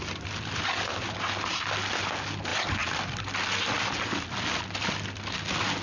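Plastic bubble wrap crinkling and rustling in quick, irregular handfuls as it is pulled open and peeled off a kitefoil's rear wing.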